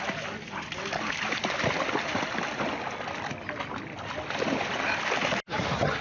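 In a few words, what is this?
dog splashing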